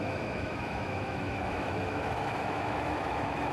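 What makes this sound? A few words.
train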